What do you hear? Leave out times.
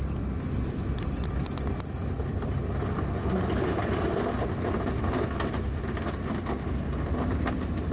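Heavy diesel construction machinery running steadily, with repeated clanks and rattles.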